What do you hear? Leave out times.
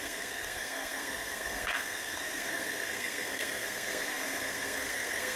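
Giraud powered case trimmer running with a steady whir from its electric motor and belt-driven carbide cutter. A few brief louder clicks and scrapes come as a rifle brass case is pushed down onto the cutter, which trims the case and chamfers the neck inside and out.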